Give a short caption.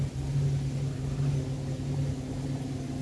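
Daihatsu Xenia Xi's 1.3-litre four-cylinder engine idling, heard from inside the cabin as a steady low hum.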